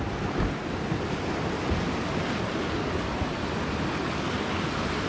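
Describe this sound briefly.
Whitewater rapids rushing and splashing steadily around the bow of an inflatable raft running through them.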